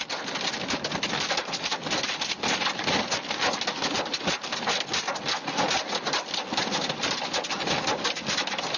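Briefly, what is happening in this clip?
Hail drumming on the roof and windshield of a moving vehicle, heard from inside the cabin.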